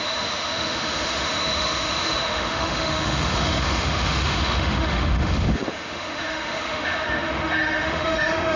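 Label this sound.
freight train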